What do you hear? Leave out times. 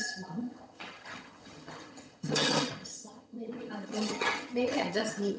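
Fork whisking egg in a ceramic bowl: fast clinking strokes of metal against the bowl, which rings after each hit.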